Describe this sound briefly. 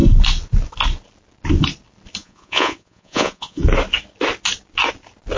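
A person chewing and biting close to the microphone.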